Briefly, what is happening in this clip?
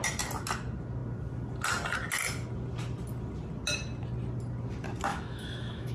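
A handful of sharp clinks and knocks as glass bowls and utensils are handled and set down on a granite countertop.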